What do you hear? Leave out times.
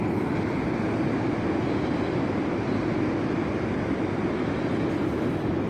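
Steady roar of breaking ocean surf, an even rushing noise without pause.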